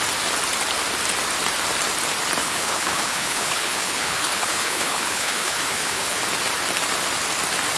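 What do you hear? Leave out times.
Steady rain: an even hiss of falling rain with a dense patter of drops.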